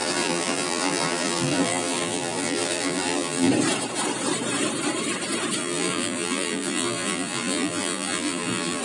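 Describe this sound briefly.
A steady engine hum.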